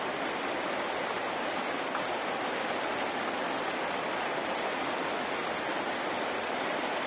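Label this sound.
rain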